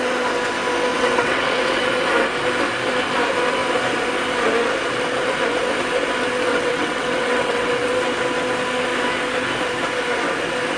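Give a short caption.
Electric blender running at high speed, blending herbs, garlic, green chillies and raw mango with a little water into a chutney paste.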